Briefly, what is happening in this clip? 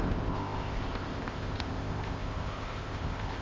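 A vehicle driving along an unpaved dirt track: a steady low rumble with wind buffeting the microphone.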